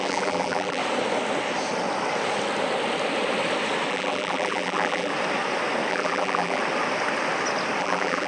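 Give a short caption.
Shallow mountain stream running over a stony riffle: a steady, even rush of water.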